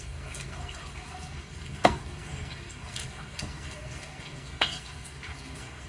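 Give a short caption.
Cleaver chopping loach into pieces on a wooden chopping board.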